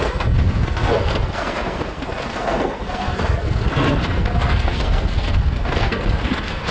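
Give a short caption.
Small waves lapping and splashing against a concrete wall at the water's edge, with many short splashy crackles and gusts of wind rumbling on the microphone now and then.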